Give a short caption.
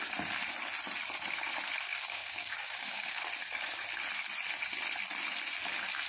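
Chicken pieces deep-frying in a pot of hot oil: a steady, dense sizzle with a few sharp clicks and crackles.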